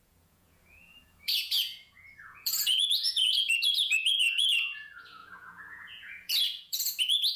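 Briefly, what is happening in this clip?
Orange-headed thrush singing loud, quickly varied whistled phrases in several bursts, with quieter, lower warbling in between.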